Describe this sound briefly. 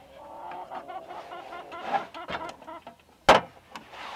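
Metal clanks as a round metal plate is handled and set down on a portable gas camping stove.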